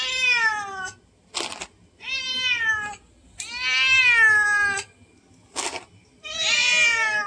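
Black cat meowing insistently for treats: four long meows, each falling in pitch, with two brief sharp sounds between them. The cat is demanding more Greenies and sounds pissed off.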